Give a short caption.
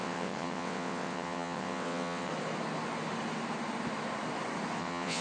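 Class 153 diesel railcar idling at the platform: a steady hum from its underfloor Cummins diesel engine.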